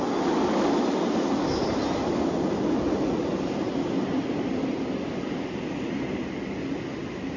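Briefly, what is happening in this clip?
Bucharest Metro train underway.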